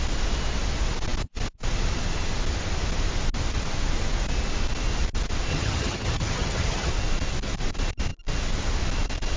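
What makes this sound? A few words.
static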